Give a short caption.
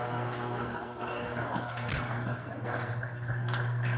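Household handling clatter: a few sharp clinks and knocks.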